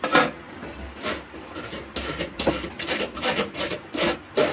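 Wet bel (wood apple) pulp being rubbed by hand against a stainless steel mesh sieve, a series of irregular scraping strokes about two a second, as the juice is pressed through and the fibres and seeds held back.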